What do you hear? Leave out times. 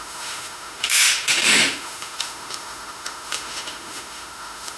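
Card CD mailer being slit with a utility knife and its contents handled.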